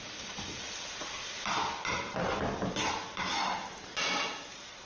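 Whole prawns and cherry tomatoes sizzling in a frying pan, stirred with a slotted spatula: a steady sizzle, then from about two seconds in a run of scraping strokes of the spatula through the food and against the pan, with one sharp knock on the pan about four seconds in.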